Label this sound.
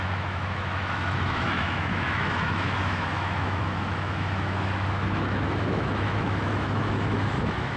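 engine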